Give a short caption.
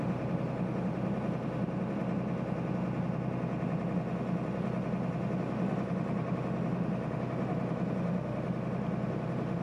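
Motorboat engine running steadily at an even speed.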